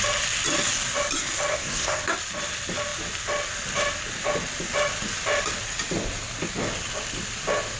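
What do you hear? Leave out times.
Sliced green papaya frying in a pan with garlic and onion, a steady sizzle.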